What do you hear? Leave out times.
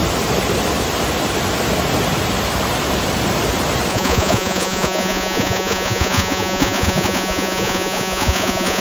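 Waterfall and mountain stream water rushing, a steady even noise.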